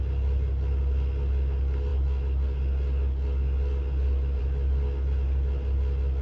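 A steady low mechanical hum with a fainter drone above it, unchanging and without any sharp sounds.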